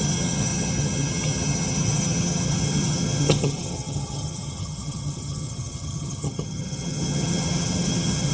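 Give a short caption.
Tabletop ultrasonic cleaner running with water in its tank: a steady hissing buzz carrying several steady high tones.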